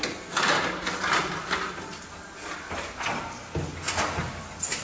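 Distribution board cover being pulled off and handled: a series of short knocks and scrapes.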